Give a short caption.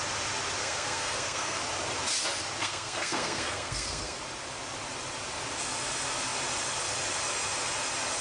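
Sawmill headrig machinery running: a band saw and a Hurdle log carriage handling a log, with a loud, even rumble and hiss.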